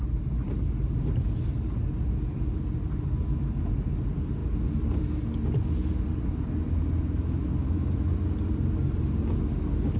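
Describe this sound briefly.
Steady low rumble of a car driving on a wet road, heard from inside the cabin: engine and tyre noise.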